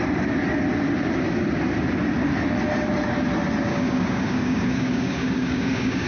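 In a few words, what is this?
freight train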